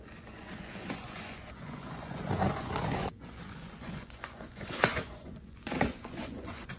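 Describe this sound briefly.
Cardboard shipping box being opened: scissors cutting through packing tape, and the cardboard flaps rustling and scraping as they are pulled open, with a few sharp clicks.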